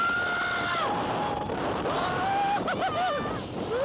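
Roller coaster riders screaming and whooping: several long, held cries that overlap, one arching up and falling near the end, over the noise of the moving ride.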